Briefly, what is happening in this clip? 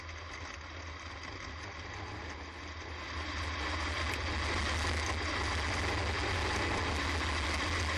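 Sprint car's V8 engine heard from the cockpit, running steadily.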